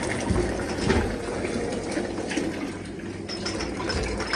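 Running water with small irregular clicks and knocks, a little softer in the second half.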